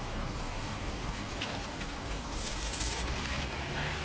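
Low outdoor rumble of wind and handling noise on a handheld camera's microphone as it is carried, with a brief hiss about two and a half seconds in.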